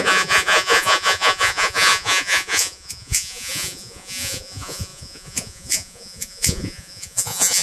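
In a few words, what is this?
rubbing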